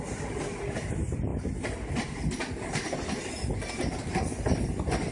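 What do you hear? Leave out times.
Moving Sri Lanka Railways passenger train heard from an open coach doorway: steady rumble of the running train with rapid clicking of wheels over the track.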